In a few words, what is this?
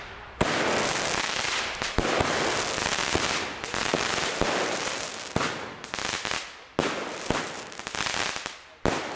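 firework battery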